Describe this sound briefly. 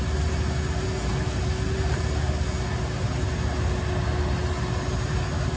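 Wet/dry shop vacuum running with a steady motor whine, sucking standing condensate water out of a rusted, corroded rooftop-unit drain pan.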